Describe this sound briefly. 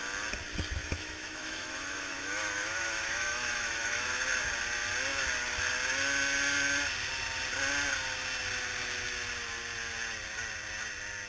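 Onboard engine of a dirt-track racing machine running hard, its pitch rising and falling repeatedly as the throttle opens and eases, over a steady rush of wind. Scattered low thumps come through.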